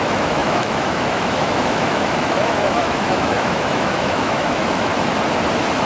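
Whitewater rapids of the Niagara River above the falls, a steady loud rush of churning water.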